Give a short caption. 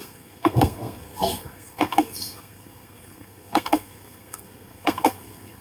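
Clicking at a computer.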